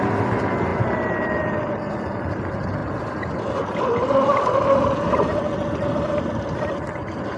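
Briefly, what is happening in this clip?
Sur-Ron X electric dirt bike's motor whining as it is ridden, its pitch rising and falling with speed, over a steady rush of noise.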